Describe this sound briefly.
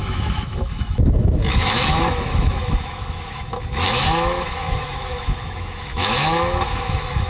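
Mercedes-AMG GLE Coupe with a decatted, valve-controlled aftermarket exhaust being revved hard again and again, each rev rising and falling quickly.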